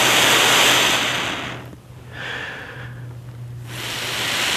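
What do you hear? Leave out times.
A person blowing three long breaths onto a glowing ember held between two halves of cramp ball fungus (Daldinia concentrica), each a rushing hiss that swells and fades. The fungus is damp, so the ember needs plenty of air to keep from going out.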